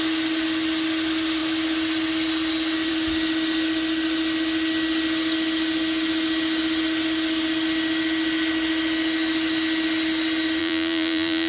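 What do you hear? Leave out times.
Shop vacuum running steadily with a constant whine and hiss.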